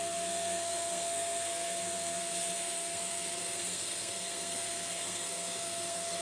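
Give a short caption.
Upholstery spray-extraction cleaner's suction motor running steadily with a loud, high whine as its nozzle is drawn over a fabric sofa, pulling out the cleaning solution.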